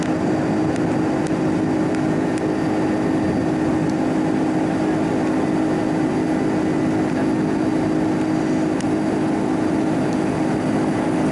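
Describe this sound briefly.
Airbus A310 cabin noise from a window seat beside the wing while climbing out after take-off: the turbofan engines and rushing air make a loud, steady drone with a constant low hum that does not change.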